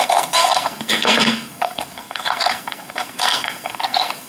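Hasbro Little Big Bites toy blind box being picked up and handled: irregular clicks, taps and rustles of the box and its packaging.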